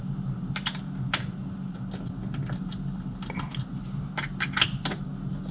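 Irregular light clicks and taps of a mirror clamp bracket and its small bolt and nut being handled and fitted by hand onto a UTV roll bar, the sharpest click about four and a half seconds in, over a steady low hum.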